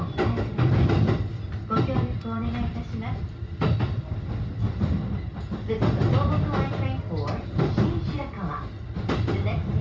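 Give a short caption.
Electric commuter train running slowly through a station yard, heard inside the front car: a steady low running hum with irregular clicks and knocks as the wheels cross points and rail joints.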